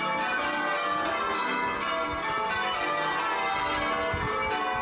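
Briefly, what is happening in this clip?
Church tower bells rung in changes: a continuous run of many bells striking one after another in shifting order, with no break.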